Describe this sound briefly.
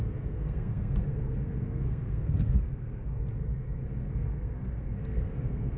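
Steady low rumble of a car being driven: engine and tyre road noise, even throughout.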